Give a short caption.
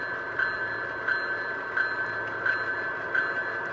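G scale BNSF Dash 9 model locomotive running toward the listener.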